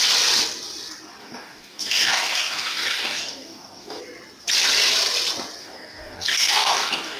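Water poured into an aluminium pressure cooker onto chicken masala, in four separate pours. Each pour splashes in suddenly and trails off over about a second and a half.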